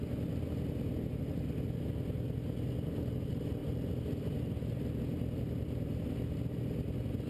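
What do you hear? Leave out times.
Racing lawnmower engines idling: a steady, low, even drone without revving.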